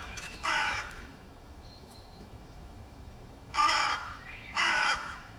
Quartier du Biéreau, Ottignies-Louvain-la-Neuve, Belgique - Lonely crow
Near a school, a lonely crow is calling because it's hungry.
Ottignies-Louvain-la-Neuve, Belgium